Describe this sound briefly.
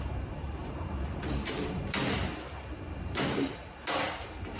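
Irregular hammer blows on metal: about a dozen sharp knocks at uneven spacing.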